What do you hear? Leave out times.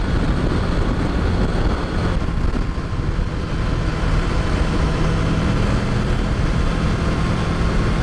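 Riding on a 2023 Kawasaki Ninja 650: heavy wind rush over the microphone with the parallel-twin engine running at steady revs underneath.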